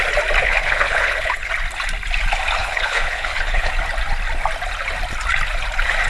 Náplavka, Underwater sounds of Vltava - feeding of gulls
Feeding of gulls and swans recorded with underwater microphone in the freezy afternoon in Smichov.
23 November 2008, ~18:00